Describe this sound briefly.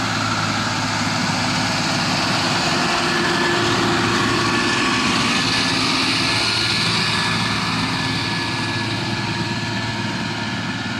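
Case IH 5140 tractor's diesel engine working steadily under load while pulling a plough through the soil.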